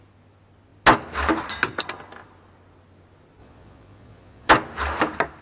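Two pistol shots from a Glock firing .45 ACP 230-grain ammunition, about three and a half seconds apart. Each crack is followed by about a second of fainter cracks and clinks.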